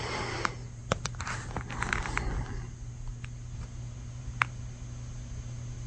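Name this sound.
rustling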